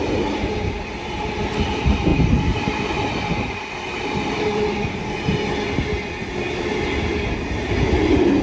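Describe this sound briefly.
A locomotive-hauled heritage passenger train running through a station without stopping.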